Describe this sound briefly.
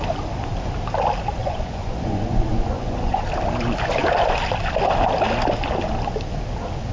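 Muddy water sloshing and splashing as several people wade and dig by hand in a shallow pond.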